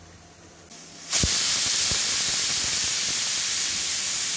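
Prestige Deluxe pressure cooker venting steam under pressure: a loud, steady hiss that starts suddenly with a thump about a second in and holds until it cuts off near the end.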